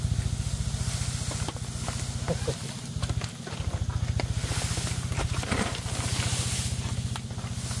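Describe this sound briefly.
Dry grass thatch panels rustling and crackling as they are handled and carried.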